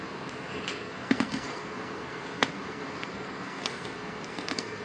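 A few sharp crunches and clicks from hard pieces of baked clay and chalk. The loudest is a quick cluster of two or three about a second in, then single clicks spaced over the next few seconds, over a steady hiss.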